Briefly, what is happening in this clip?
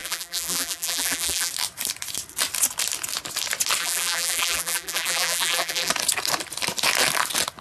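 A sealed plastic trading-card pack being torn open by hand.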